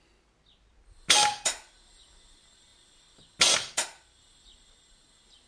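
MPS Technology C2 air-driven gas booster cycling while it fills a cylinder toward 220 bar: a pair of sharp puffs about half a second apart, repeating about every two and a half seconds, twice here, as the drive air exhausts at each piston stroke.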